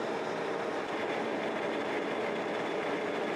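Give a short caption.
Metal lathe running with a welded-up steel shaft turning in a four-jaw chuck, the cutting tool at the work as the built-up weld is turned down.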